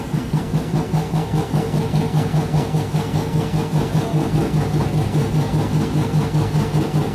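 A machine running with a steady, pitched throb that pulses about five times a second, stopping shortly before the end.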